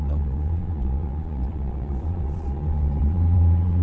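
Steady low rumble of a car being driven, its road and engine noise.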